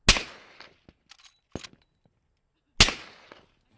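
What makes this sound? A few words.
rifle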